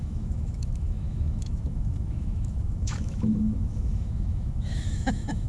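Steady low rumble throughout. A few light clicks and a brief rustle near the end come from a blue catfish being handled and worked free of a tangled wire Alabama rig.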